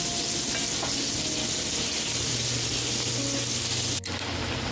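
Starch-coated chicken pieces deep-frying in hot oil, a steady sizzle. A brief break and a couple of sharp clicks a little past three and a half seconds in.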